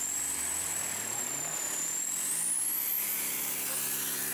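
Off-road 4x4 trial vehicle engines revving in a muddy water pit, the revs climbing about halfway through and then held high and steady. A thin high whine rises in pitch over the engine sound.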